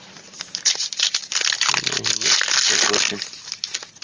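A plastic trading-card pack wrapper being torn open and crinkled by hand: a dense run of crackles that builds to its loudest about three seconds in, then fades.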